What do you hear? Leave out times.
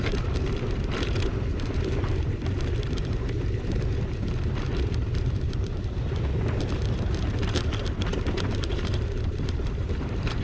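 Mountain bike riding along a dry dirt singletrack: steady wind buffeting on the microphone over the tyres' rolling noise on the dirt, with frequent short rattles and knocks from the bike on rough ground.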